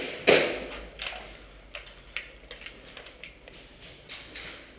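Sharp clicks and knocks in a concrete stairwell: two loud ones about half a second apart at the start, each trailing off in an echo, then scattered lighter clicks.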